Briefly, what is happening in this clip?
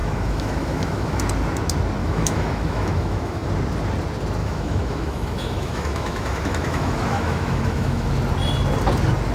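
Diesel bus under way, heard from inside the cabin: the engine runs with steady road and tyre noise, rising and falling a little in level.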